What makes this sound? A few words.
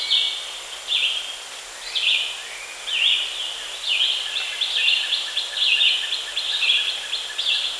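animal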